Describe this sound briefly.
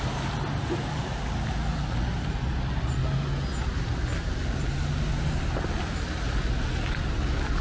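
Road vehicle engine and traffic noise: a steady low rumble with an even hiss over it and a few faint clicks.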